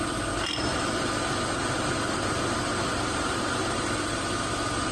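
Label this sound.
milling machine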